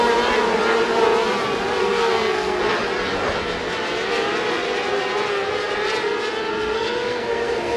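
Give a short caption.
A pack of 600cc micro midget sprint cars racing on a dirt oval, their motorcycle engines held high in the revs in a steady, slightly wavering whine.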